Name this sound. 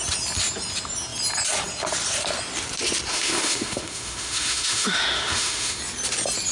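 turntable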